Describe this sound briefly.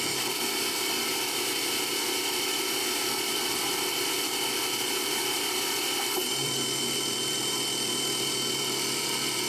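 A metal lathe is turning a metal workpiece between the chuck and a live centre, with a carbide insert tool taking a cut: a steady machine hum with a whine of several held tones.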